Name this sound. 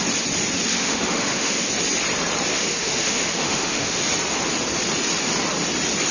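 wind noise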